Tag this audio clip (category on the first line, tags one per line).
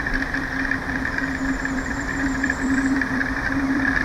Soundscapes > Nature
raspberry-pi
phenological-recording
data-to-sound
natural-soundscape
Dendrophone
soundscape
nature
artistic-intervention
weather-data
modified-soundscape
sound-installation
alice-holt-forest
field-recording